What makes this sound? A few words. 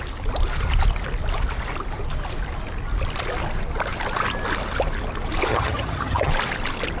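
wind and water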